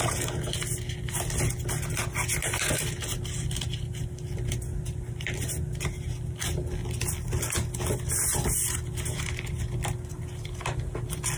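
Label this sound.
paper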